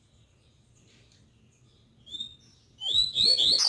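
Double-collared seedeater (coleiro) singing from inside its cloth-covered cage. One short note comes about two seconds in, then a loud, rapid phrase of quick falling notes near the end. The bird is in molt and still sings strongly.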